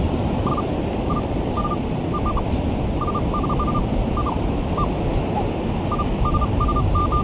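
Minelab Manticore metal detector giving short high beeps on a target, some single and some in quick runs of three or four, with a few brief pauses. Under the beeps runs a steady hiss of surf and wind.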